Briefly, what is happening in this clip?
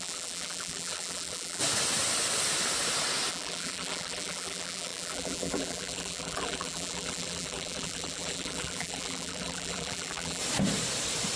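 Steady rush of a stream or waterfall.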